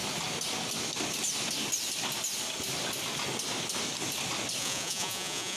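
Automated LED bulb assembly machines running: a rapid, irregular clicking and clatter of pneumatic heads and parts moving on the rotary table and conveyors, over a steady hiss.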